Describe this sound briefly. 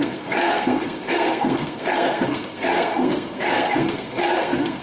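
1929 Robey horizontal oil engine running steadily, with an even, repeating knocking beat.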